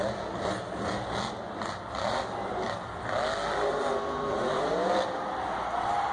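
Monster truck's supercharged V8 engine revving hard at high throttle, its pitch rising and falling from about three and a half seconds in as the truck takes the ramp.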